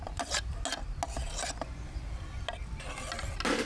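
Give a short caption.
Metal ladle knocking and scraping against a metal cooking pot as broth is stirred and ingredients are scraped off a plate into it.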